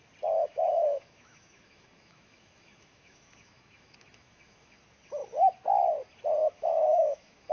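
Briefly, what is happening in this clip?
Spotted dove cooing in short, repeated notes.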